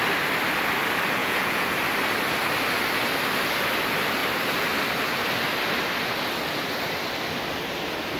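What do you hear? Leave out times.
Mountain river rushing over rocks, a small waterfall pouring into a pool: a steady rush of water.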